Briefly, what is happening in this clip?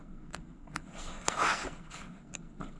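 Paper pages of a book being leafed through: light ticks and soft rustles.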